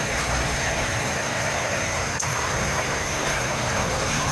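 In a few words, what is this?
water splashing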